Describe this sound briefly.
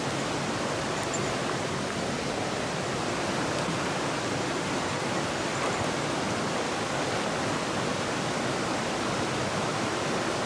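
Steady rush of a fast-flowing river running over rocks, an even noise that does not change.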